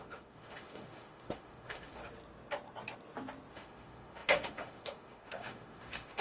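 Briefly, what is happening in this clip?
Irregular clicks, taps and rustling of hands working stiff, heavy-gauge wires and a new thermostat into an electric water heater's access compartment, with a few sharper knocks among them.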